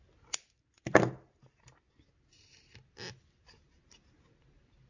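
A glass seed bead being crushed off the thread with pliers: a sharp snap about half a second in, then a louder crunch just after a second in, followed by a few small clicks and another short crackle about three seconds in.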